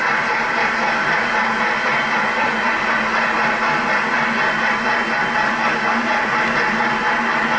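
141R class 2-8-2 steam locomotive working, its exhaust beating in a rapid, even chuff of about four to five beats a second over a steady hiss.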